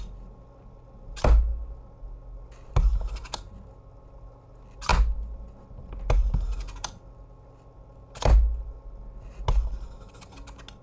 Sound effects > Objects / House appliances
OBJOffc-Blue Snowball Microphone, CU Stapler, Top, Open, Close Nicholas Judy TDC
A stapler top opening and closing.
Blue-brand, Blue-Snowball, close, foley, open, stapler, top